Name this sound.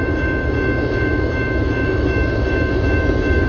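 crossing bell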